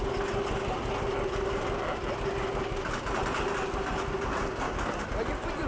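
Engine of an open passenger shuttle running steadily under way, a low rumble with a steady hum through the first half.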